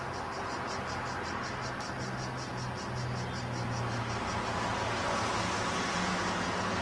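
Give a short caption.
Cicadas buzzing in a high, evenly pulsing chorus.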